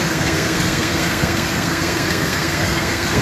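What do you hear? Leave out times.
Road and wind noise from a moving vehicle: a steady rush with a low engine hum underneath.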